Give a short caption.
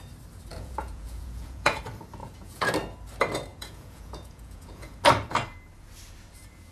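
Irregular metal clinks and knocks of bolts, tools and a metal bracket being handled and set down on a concrete floor while a scooter's rear wheel assembly is taken apart. A few strikes are sharper and louder.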